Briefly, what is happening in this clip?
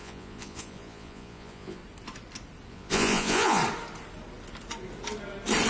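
Hand tools working on a Chevy Aveo engine: a ratchet wrench clicking on bolts, with scattered small metal clicks.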